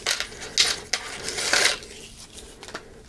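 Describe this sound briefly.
Toy blister pack being torn open by hand: the cardboard backing card ripping and the plastic blister crinkling, in scattered bursts.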